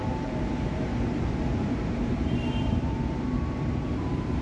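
Diesel-hauled passenger train rolling slowly through the station, a steady low rumble.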